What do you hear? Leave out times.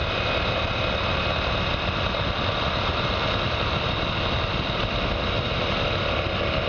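KTM 990 Adventure's V-twin engine running at a steady cruising speed, under an even rush of wind over the bike-mounted camera's microphone.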